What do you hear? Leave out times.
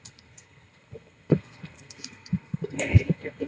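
Soft, irregular bumps and rustles of newborn kittens squirming and pushing against a close microphone, with small clicks.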